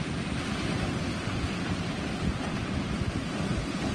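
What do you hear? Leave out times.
Typhoon wind and heavy rain: a steady rush with a gusty low rumble of wind buffeting the microphone.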